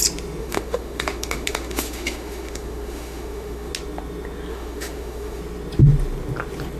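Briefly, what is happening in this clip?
Table knife scraping spicy cheese sauce out of a small sauce cup onto lasagna: a scattered run of light scrapes and clicks.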